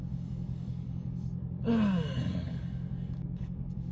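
A man takes a breath in, then lets out a single voiced sigh that falls in pitch about halfway through. A steady low rumble fills the car cabin underneath.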